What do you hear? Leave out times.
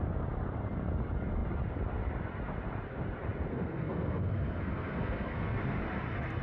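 British Airways Airbus A380-841 on final approach.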